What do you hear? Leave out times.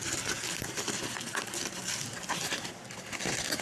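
Black plastic bubble-wrap packaging being handled and pulled open by hand, crinkling and crackling with many sharp, irregular clicks.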